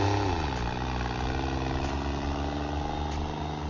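Modified New Holland 3630 tractor's diesel engine working under load as it pulls a disc harrow through the field, its note dropping in pitch over the first half second, then holding steady.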